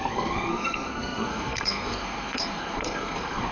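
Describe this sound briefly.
A siren wailing, its pitch rising and falling slowly.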